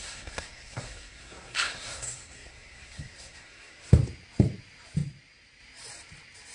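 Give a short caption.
Tabby cat moving about inside a cardboard box: a few dull knocks against the cardboard and faint scraping and rubbing.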